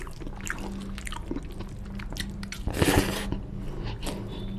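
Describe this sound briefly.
Close-miked eating of mutton curry and rice by hand: chewing and biting of mutton on the bone, with many sharp, wet mouth clicks and smacks throughout.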